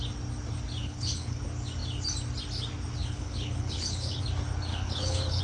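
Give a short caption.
Small birds chirping outdoors: many short, quick chirps repeating throughout, over a faint steady low hum.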